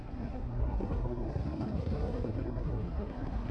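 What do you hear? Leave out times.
Steady wind buffeting on a rider's camera microphone during a fast enduro run, with a few short knocks over rough ground.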